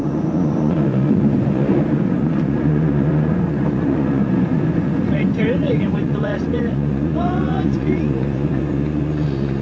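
Steady engine and road rumble inside a moving car. Short voice-like pitched sounds come in from about five and a half seconds in.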